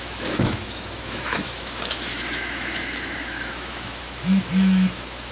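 Light clicks and rustles of a USB cable and a memory card being handled, with a sharp knock about half a second in. Near the end come two short low hums, the second a little longer.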